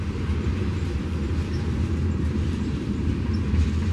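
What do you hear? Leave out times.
Freight train cars rolling past: a steady rumble, with the wheels clicking and clattering over the rail joints.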